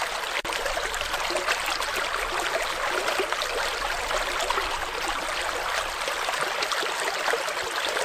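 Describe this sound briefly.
Shallow stream running over and between rocks, a steady babbling and trickling of water.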